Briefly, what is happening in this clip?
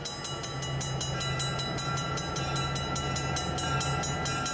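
EMD GP7 diesel locomotive with its 16-cylinder 567 engine approaching at low speed, its engine and rolling sound growing louder as it nears.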